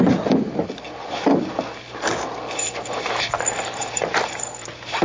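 Scattered clicks and knocks as the dehumidifier's hard plastic upper housing is set in place, with small metal bolts clinking in a hand.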